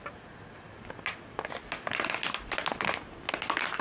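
A sealed LEGO minifigure packet crinkling as it is picked up and squeezed in the hands. Sharp crackles start about a second in and come thick and fast through the second half.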